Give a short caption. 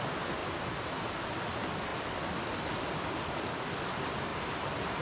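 Big, fast river rushing steadily.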